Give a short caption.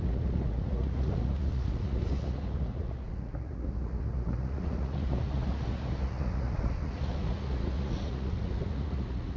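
Loud, steady wind rushing over the camera's microphone from the airflow of a tandem paraglider in flight.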